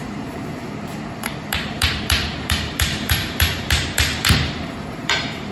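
A hammer tapping on the PTO engagement gear and shaft from an Allis-Chalmers WD45 PTO gearbox. About ten sharp taps come at roughly three a second, starting about a second in, then one last tap. They are knocking the gear along its shaft to free it, as it seems to be in a bind.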